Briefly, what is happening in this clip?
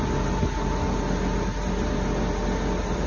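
Bayliner Classic motorboat's engine running steadily at cruising speed, a constant drone over the rush of the churning wake.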